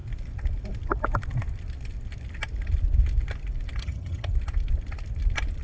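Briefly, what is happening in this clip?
Underwater sound heard through a submerged GoPro's waterproof housing: a low, muffled rumble of moving water with scattered clicks and knocks throughout.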